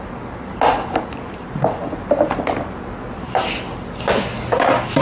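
Scattered clicks and knocks of a blender's stacked plastic blade assembly being pulled out of the pitcher and handled, with a busier run of clatter near the end.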